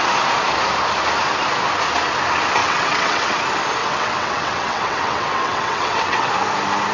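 Passenger train rolling away on the rails: a steady wash of wheel and running noise that slowly fades as the rear coach recedes.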